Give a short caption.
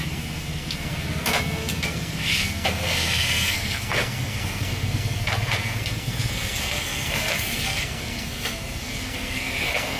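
Electric motors and gearboxes of a Huina 331 radio-controlled excavator whirring as it crawls on its tracks and works its arm, with scattered clicks and knocks of plastic parts.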